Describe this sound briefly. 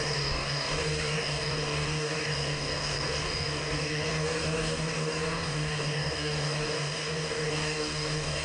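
Electric motors and propellers of a small multirotor drone whirring steadily, as picked up by its onboard camera, the pitch shifting slightly with throttle changes.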